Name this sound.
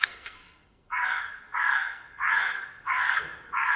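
crow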